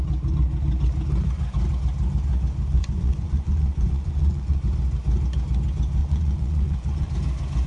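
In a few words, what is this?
car engine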